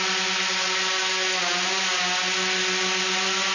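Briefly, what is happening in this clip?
Coaxial ducted-rotor drone hovering, its rotors giving a steady buzzing hum whose pitch wavers slightly now and then as the hover controller corrects, a sign of the position hold's remaining oscillation.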